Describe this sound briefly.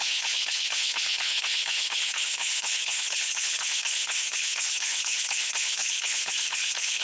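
Air compressor converted into a single-cylinder piston engine, running on compressed air. Air hisses from its valves in rapid, even puffs with each stroke.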